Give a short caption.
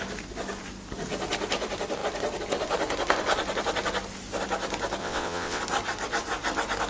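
Folded sheet of plain paper being rubbed hard by hand against a tabletop, a quick run of repeated scratching strokes that burnish the back of the sheet to transfer a pencil design to the other half.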